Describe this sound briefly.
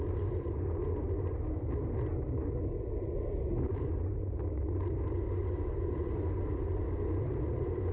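Wind buffeting the microphone of a handlebar-mounted action camera on a road bike moving at about 23 mph, over the steady rumble of the tyres on rough asphalt, with scattered small knocks from bumps in the road.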